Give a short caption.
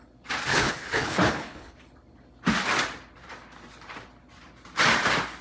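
Irregular knocks, thumps and rustles as a large boxed LEGO set in its carrier bag is picked up and carried, with footsteps on a wooden floor.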